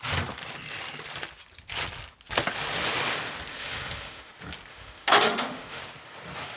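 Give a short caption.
Pigs grunting close by while dry feed is poured from a sack into a wooden bin. The grain rushes out in longer bursts.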